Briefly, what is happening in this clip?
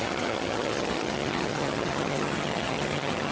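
Steady rushing of ocean surf, mixed with wind on the microphone.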